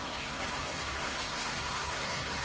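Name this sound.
water tap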